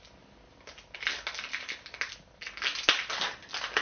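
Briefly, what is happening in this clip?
A ball bearing from a lathe spindle being handled and worked by hand: irregular rough scraping and rattling with many sharp clicks, in three long spells with short pauses between them.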